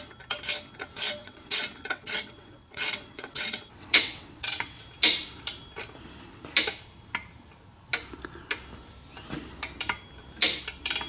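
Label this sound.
hand tools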